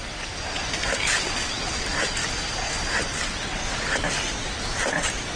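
Kitchen knife slicing a block of bacon on a wooden cutting board, the blade knocking the board about once a second.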